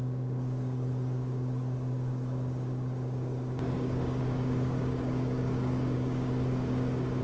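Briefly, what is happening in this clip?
Cabin drone of a Beechcraft King Air F90's twin turboprop engines and propellers in climbing flight: a steady low hum over a rushing hiss.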